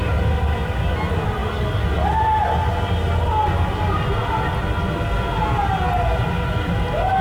Le maire a été élu.
Pour son élection c'est la liesse, et l'occasion de faire un maximum de bruit. Le défilé de voitures avait tant fait d'oxydes d'azotes que le laindemain encore, l'air s'était chargé en ozone, c'était aussi difficile de respirer que si on était dans le massif de la vanoise en métropole l'année 2003 où les valeurs d'ozones peuvent grimper à plus de 300 microgramme par mètres cubes.
Réunion, March 2014